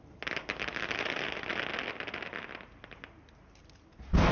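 Aerial fireworks shells: a dense crackling sparkle for about two and a half seconds, thinning out into a few scattered pops, then a single sharp, deep boom near the end, the loudest sound, that dies away slowly.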